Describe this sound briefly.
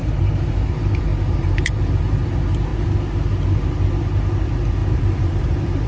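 Steady low rumble of a car engine idling, heard from inside the cabin, with a few brief sharp clicks over it.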